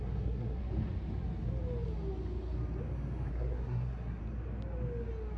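Sanyo Electric Railway electric train running, heard from the front cab: a steady low rumble with a few faint wavering tones that slide up and down in pitch.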